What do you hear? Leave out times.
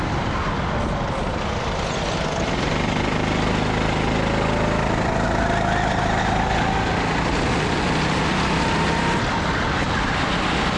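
Go-kart engine running hard, its pitch climbing in long rises as it accelerates down the straights and falling back into the corners, several times, over a steady rush of wind noise.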